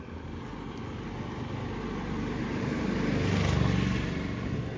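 A motor vehicle drives past on the road, growing louder to a peak about three and a half seconds in and then fading.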